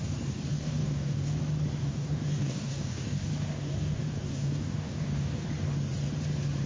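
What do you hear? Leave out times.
Steady low engine hum from an unseen motor running at a constant speed, level and slightly pulsing, over a faint even rumble.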